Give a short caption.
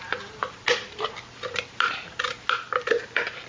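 A spoon and a NutriBullet blender cup knocking against each other and the rim of a plate-sized bowl: about fifteen sharp, irregular clinks with a short ring, as ground parsley, celery and green onion are knocked out of the cup.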